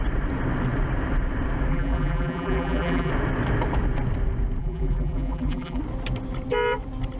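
Car interior road and engine noise while driving, with one short toot of a car horn about six and a half seconds in; the road noise eases off after it.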